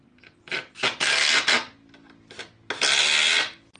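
Cordless Makita impact driver driving a screw into a pine bed rail in two short bursts, about a second in and again near the three-second mark.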